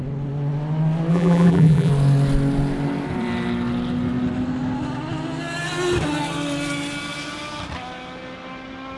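Endurance race car engines accelerating, the pitch climbing and then dropping back at each upshift, about one, three and six seconds in. Loudest one to two seconds in, then fading as they pull away.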